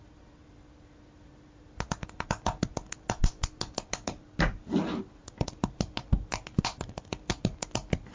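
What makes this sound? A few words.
building bricks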